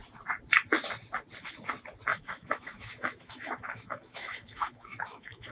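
Close-miked chewing: many wet mouth clicks and smacks of a mouthful of rice and spicy shrimp salad being chewed. A paper tissue rustles against the lips partway through.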